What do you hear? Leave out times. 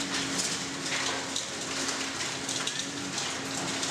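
Excavator demolishing a building's roof edge: concrete and debris crunching and clattering, with a steady hiss of water spray laid on for dust and the machine's engine humming underneath.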